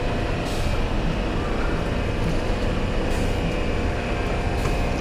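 Yamaha 150 outboard engine idling steadily, with a few short hisses.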